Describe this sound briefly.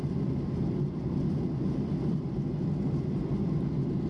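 Steady cabin noise of a Boeing 737-800 airliner at cruising altitude: an even, low rush of airflow and engine drone through the fuselage, unchanging throughout.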